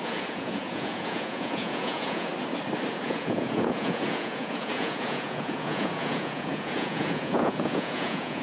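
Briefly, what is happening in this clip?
Metro-North commuter trains rolling close beneath, one after another.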